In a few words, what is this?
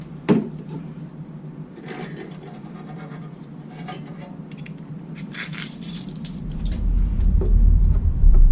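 impact wrench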